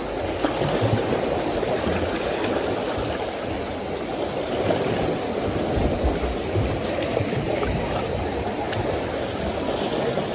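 Small sea waves lapping and washing over rocks at the shoreline, a steady wash of water.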